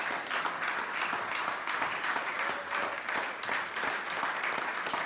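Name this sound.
audience applause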